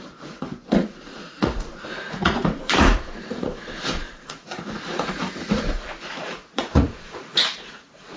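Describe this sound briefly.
A cardboard product box being handled and opened by hand on a wooden table: scattered rustles, scrapes and taps of cardboard and packaging, with several sharper clicks.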